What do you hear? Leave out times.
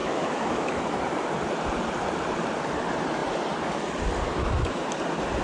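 Oak Creek running over its rocky bed: a steady rush of flowing creek water close to the microphone.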